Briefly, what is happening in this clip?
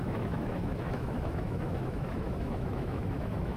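Harley-Davidson Sportster 883's air-cooled V-twin engine running at a steady cruising speed, heard from a helmet-mounted camera over wind and road noise.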